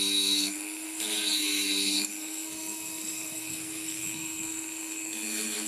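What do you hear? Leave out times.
A handheld rotary tool with a small sanding bit runs with a steady whine while it grinds the guitar's new bone nut.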